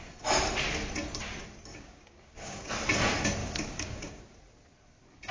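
Rope drawn hand over hand through a well's overhead pulley, hauling up a metal bucket: three sliding pulls, each a second or two long, with short pauses between them.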